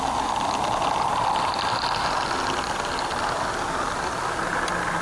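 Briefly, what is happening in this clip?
OO gauge model diesel locomotive and its coaches running past on the track.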